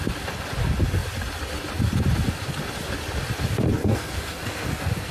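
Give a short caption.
Wind buffeting the microphone: irregular low rumbling gusts over a steady hiss.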